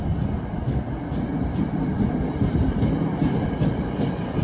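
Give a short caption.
NJ Transit commuter train's single-level passenger cars rolling past along the platform: a steady rumble of steel wheels on rail.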